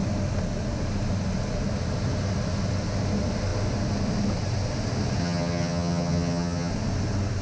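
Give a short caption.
Loud, steady rush and low rumble of airflow around the canopy of a Schleicher ASK 21 glider, heard from inside the cockpit during aerobatics; there is no engine.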